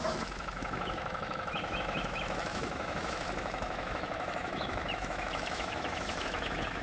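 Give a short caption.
Tractor engine running in two long stretches.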